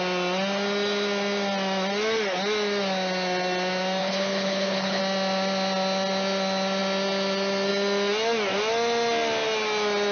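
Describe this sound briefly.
Stihl MS 261 C single-cylinder two-stroke petrol chainsaw cutting through a log at full throttle.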